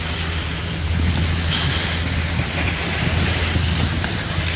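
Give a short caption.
Outdoor wind noise rushing on the microphone over a steady low machine hum.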